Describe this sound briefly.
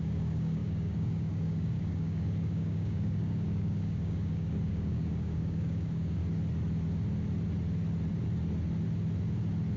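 Light high-wing airplane's piston engine and propeller running steadily in level flight, a constant low drone heard from on board.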